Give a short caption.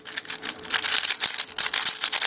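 MoYu Weisu 4x4 speedcube being turned fast by hand to scramble it: a quick run of plastic clicking and rasping layer turns, broken by a few brief pauses.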